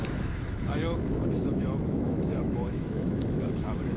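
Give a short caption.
Steady wind rumble buffeting the microphone of a camera on a moving bicycle, with traffic noise underneath.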